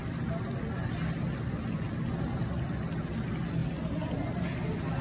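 Breaded chicken pieces deep-frying in a pan of hot oil: a dense, steady sizzle over a steady low hum.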